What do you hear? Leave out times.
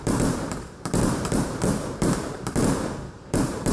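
A consumer fireworks cake (a multi-shot battery) firing.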